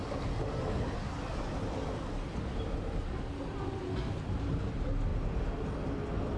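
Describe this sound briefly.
Steady low rumble of the tower ride running with the rider aboard, with faint voices in the background.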